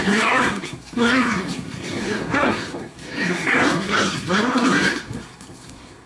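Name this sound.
puppy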